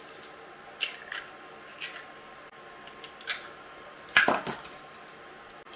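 Eggs being cracked with a knife blade over a plastic bowl: a few light cracks and clicks of shell, then a louder clatter of knocks a little before the end.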